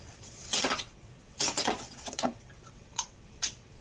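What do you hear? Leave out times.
Small plastic cosmetic items being handled in a cardboard box.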